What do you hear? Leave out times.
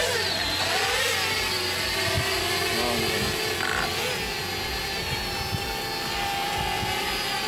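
Parrot Bebop 2 quadcopter's motors and propellers whining, the pitch rising and falling as the drone manoeuvres.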